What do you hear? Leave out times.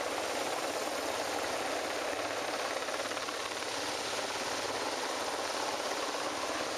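Heavy helicopter hovering low overhead during a water-bucket pickup. Its rotor and turbine engines make a steady, unbroken noise throughout.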